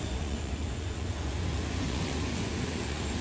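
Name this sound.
freight train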